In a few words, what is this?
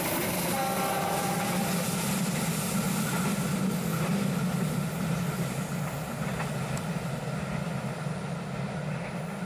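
train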